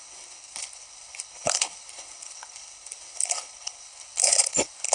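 Pliers working a lure's treble hooks out of a trairão's (aimara wolf fish's) mouth at the water's surface: a few short, sharp clicks and crunchy scrapes, with a brief splash as the fish stirs near the end.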